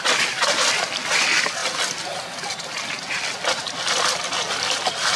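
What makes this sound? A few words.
dry leaves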